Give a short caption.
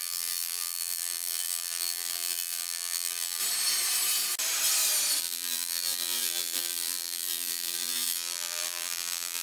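Benchtop table saw ripping pallet-wood boards lengthwise along the fence: the blade cutting steadily through the wood, with a high whine that wavers in pitch as the board is fed.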